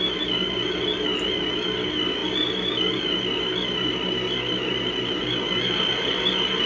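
Steady static-like noise: an even hiss with a high, thin whine that wavers slightly in pitch and a faint low hum beneath, going on without a break; its source could not be found.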